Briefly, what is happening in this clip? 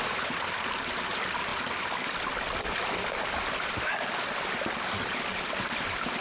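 Small stream of running water trickling steadily.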